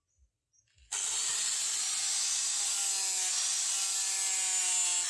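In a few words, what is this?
angle grinder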